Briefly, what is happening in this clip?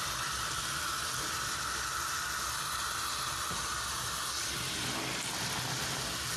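A large bath sponge squeezed and rubbed in a sink of thick soap lather under a running faucet: a steady hiss of tap water and fizzing foam.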